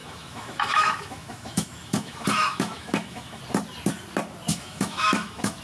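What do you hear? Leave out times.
Wooden pestle pounding lemongrass stalk in a large wooden mortar.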